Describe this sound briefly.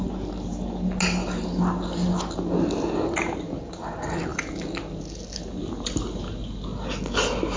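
Close-miked chewing and mouth sounds of a person eating rice and pork by hand, with sharp wet clicks now and then.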